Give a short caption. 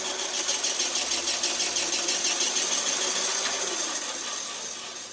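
PowlVac medium-voltage circuit breaker's spring-charging motor running, recharging the closing spring after an operation. It runs as a steady whine that dips slightly in pitch.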